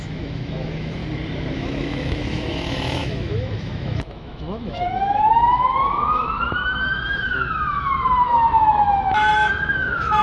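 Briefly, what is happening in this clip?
Street murmur of a crowd.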